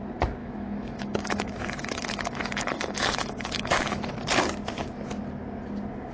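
Foil Panini Select trading-card pack being torn open and its wrapper crinkled, with scattered crackles and a few sharper rips about two and a half to four and a half seconds in, over a faint steady hum.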